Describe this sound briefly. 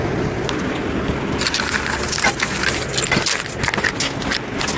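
Spray painting.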